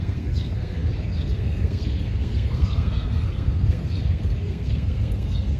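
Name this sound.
wind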